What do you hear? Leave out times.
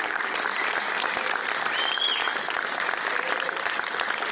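Crowd applauding steadily.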